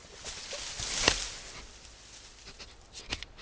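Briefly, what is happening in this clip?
Dry autumn leaves rustling and crackling in quick flurries as a small animal scrambles through a leaf pile.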